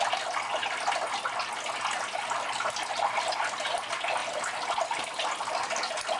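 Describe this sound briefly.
Steady splashing of water from a turtle tank's filter outflow, running without a break.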